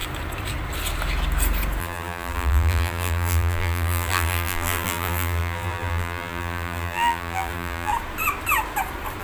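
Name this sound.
puppy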